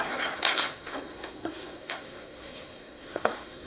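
Small hard-plastic toys and hollow plastic egg shells handled on a table. A quick cluster of clicks and scrapes comes about half a second to half a second in, followed by a few scattered single clicks.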